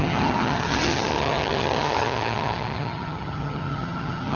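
A car accelerating past close by, its engine and exhaust swelling to a loud rush about a second in and then easing off into a steady hum. A short sharp crack sounds near the end.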